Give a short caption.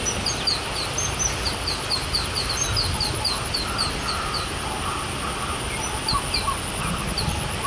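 Pondside ambience: a steady high insect drone.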